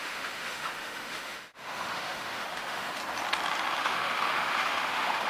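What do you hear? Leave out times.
HO scale model trains rolling on the track: a steady rushing of metal wheels on rail with a few light clicks.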